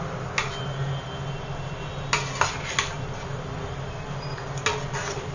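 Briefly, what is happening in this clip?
Metal ladle stirring thick semolina kheer in a steel bowl, with several light clinks against the bowl's side.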